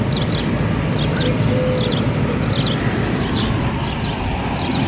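Small birds chirping, short high chirps coming every fraction of a second, over a steady low hum.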